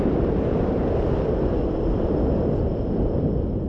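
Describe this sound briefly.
Airflow from tandem paraglider flight buffeting a pole-mounted action camera's microphone.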